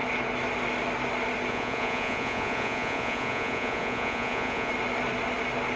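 1A616 metal lathe running at speed on newly replaced spindle bearings while a turning tool cuts a steel bar, throwing off chips: a steady, even machine whir with a constant hum.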